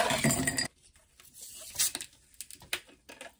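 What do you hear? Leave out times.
Ice cubes clattering into a glass.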